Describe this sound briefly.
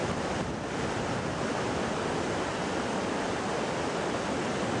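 Roaring River's whitewater cascading over boulders at the Alluvial Fan waterfall: a loud, steady rush of falling and tumbling water.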